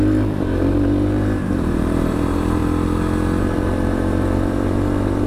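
Mini motorcycle's single-cylinder four-stroke engine accelerating under way. Its pitch climbs and is cut twice in quick succession, about a half and one and a half seconds in, by upshifts. It then holds a steady cruising drone.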